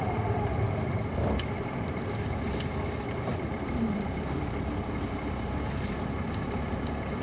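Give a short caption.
2007 MCI D4500CL coach's Caterpillar C13 diesel engine running under way, heard from inside the cabin.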